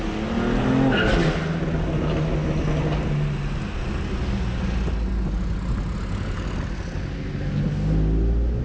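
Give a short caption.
Tuned BMW F80 M3's twin-turbo straight-six and exhaust under repeated hard acceleration, the revs climbing and dropping again and again through gear changes.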